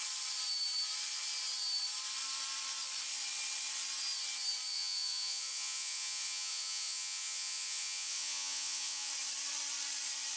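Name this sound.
angle grinder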